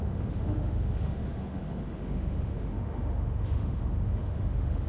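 Sailboat's inboard engine running steadily with a low rumble, under a hiss of wind and water with a few brief gusts.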